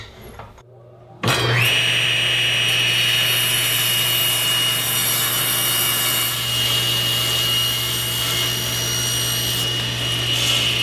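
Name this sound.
table saw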